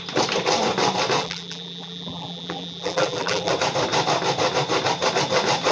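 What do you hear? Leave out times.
Fresh corn cob rubbed up and down on the fine holes of a stainless steel box grater.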